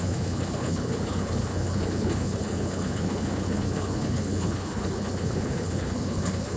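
Mustard threshing machine running steadily under load, a constant low mechanical drone with a steady hum while it threshes mustard.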